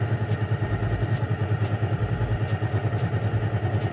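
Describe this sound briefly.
Electric stand mixer running on low speed, its flat beater creaming butter and sugar in the bowl.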